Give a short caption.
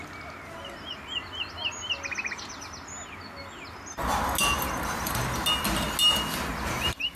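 Small birds chirping and trilling on and off throughout.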